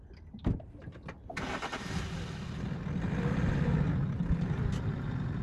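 An engine starts about one and a half seconds in and keeps running, preceded by a single knock about half a second in.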